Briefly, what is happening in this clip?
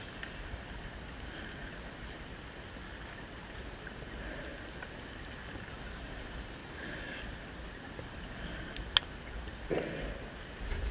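Underwater ambience of a wreck dive.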